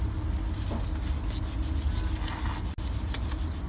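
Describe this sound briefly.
Carbon-steel Scandi-ground bushcraft knife (2 Arrow Knives California Bowie) carving a notch into a wooden stick: a run of short scraping cuts as the blade shaves wood.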